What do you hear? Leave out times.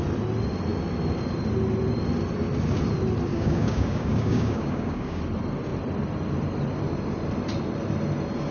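Bus engine and drivetrain running steadily as the bus drives along, heard from inside the passenger saloon, with a steady hum whose pitch shifts a little with speed.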